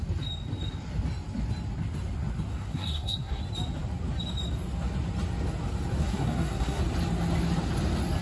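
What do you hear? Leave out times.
A CC201 diesel-electric locomotive (GE U20C) and its passenger coaches rolling past.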